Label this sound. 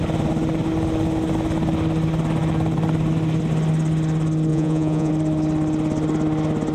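helicopter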